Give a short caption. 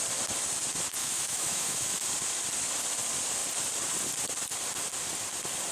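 Wood campfire hissing steadily, with a handful of sharp crackles and pops from the burning logs.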